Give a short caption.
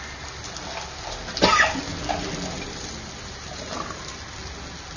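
Chopped okra frying in hot oil and onion masala in a kadai, a faint steady sizzle.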